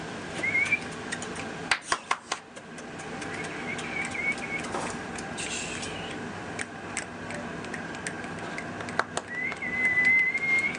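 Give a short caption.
Beagle puppies whining in short, high-pitched squeaks.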